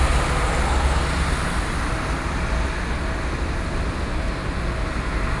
Jiangxia Rd., Su’ao Township - Traffic noise
Rainy Day, The sound from the vehicle, Cement plant across the road noise, Zoom H4n+ Soundman OKM II